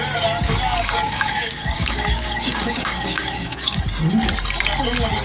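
A utensil stirring a thick egg-and-onion sauce in a stainless steel pot, clicking and scraping against the pot's sides many times while the sauce sizzles underneath. The eggs are cooking into the sauce for a Moroccan pastilla filling.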